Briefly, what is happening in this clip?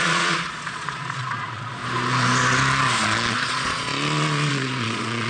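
Fiat Egea rally car's 1.4 T-Jet turbocharged four-cylinder engine working on and off the throttle through a gravel corner.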